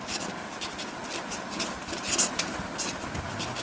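Marker pen writing on a sheet of paper: faint, irregular scratching strokes.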